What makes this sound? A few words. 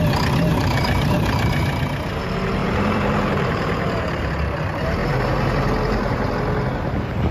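backhoe loader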